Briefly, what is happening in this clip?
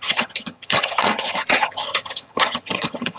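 Cardboard and packaging of a football card hobby box rustling and crinkling in irregular bursts as hands open it and lift the card packs out of their trays.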